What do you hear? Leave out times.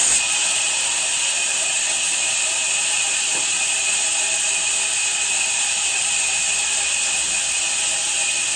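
Large band sawmill running, its blade sawing lengthwise through a hardwood slab as it is pushed through by hand: a steady, loud, high hiss over the machine's hum.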